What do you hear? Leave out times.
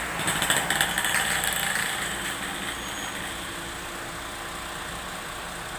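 A steady low machine hum.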